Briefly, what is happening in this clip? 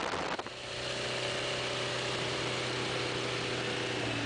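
Kitfox light aircraft's piston engine and propeller heard from the cockpit. It starts as a steady rush of engine and air noise.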